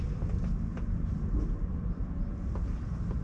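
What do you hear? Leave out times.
Steady low outdoor background rumble with a few faint ticks.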